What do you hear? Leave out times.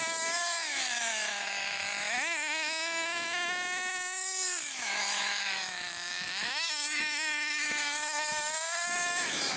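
Nitro RC buggy's small two-stroke glow engine being warmed up while driven, revving up and down over and over in a high buzz.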